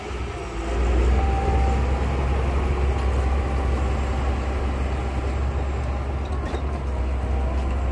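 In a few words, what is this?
construction machinery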